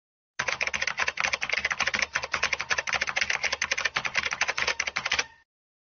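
Typewriter keys clacking in a rapid, uneven run of many strikes a second, starting about half a second in and stopping abruptly just before the end.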